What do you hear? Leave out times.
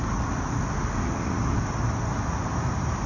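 A steady, high-pitched chorus of insects such as crickets or cicadas, unbroken and even, over a low steady rumble.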